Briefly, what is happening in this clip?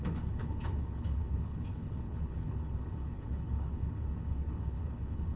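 Forchbahn light-rail train running along the line, heard from the driver's cab: a steady low rumble.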